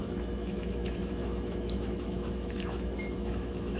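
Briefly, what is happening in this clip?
Two Yorkshire terriers eating from bowls: faint chewing and scattered small clicks of food against the bowls.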